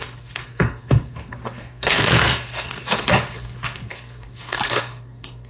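Tarot cards being handled and shuffled: scattered soft card flicks and taps, with one longer, louder rustle of the deck about one and a half seconds in.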